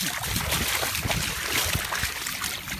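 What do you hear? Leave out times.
Shallow seawater sloshing and splashing as it is waded through, in soft irregular pulses, with low rumbles of wind on the microphone.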